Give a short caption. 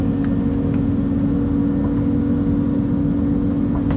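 Excavator's diesel engine running steadily under load while digging, a constant drone, with a few sharp knocks scattered through it.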